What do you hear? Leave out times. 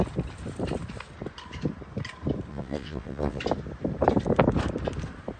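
Irregular clicks, knocks and rustling from handling at a pickup truck's rear door.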